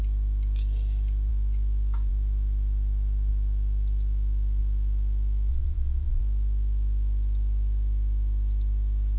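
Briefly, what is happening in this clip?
Steady electrical mains hum in the recording, a low drone with a ladder of overtones that does not change.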